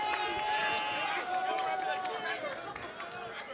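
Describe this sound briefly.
Live wrestling crowd shouting and cheering, with several voices holding long yells over the noise of the arena.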